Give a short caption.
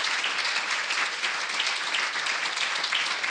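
A lecture-hall audience applauding steadily and at length.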